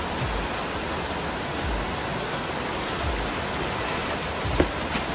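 Steady hiss of rain. Soft low knocks about every second and a half and a single click near the end come from handling a boxed cable roll, its cardboard flaps and plastic wrapping.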